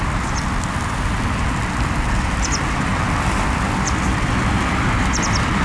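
Steady hum of road traffic, with a few faint, short high chirps now and then.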